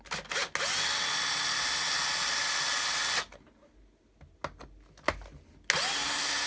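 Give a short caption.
Power screwdriver backing out three screws from the robot arm's plastic plate.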